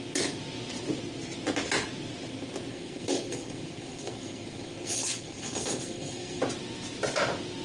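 Cardboard packaging handled on a table: several sharp, irregularly spaced taps and knocks, with a brief rustle a little past the middle, as papers are lifted out of the box's inner compartment.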